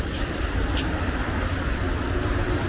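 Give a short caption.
Busy city street traffic: a steady low rumble of cars driving past.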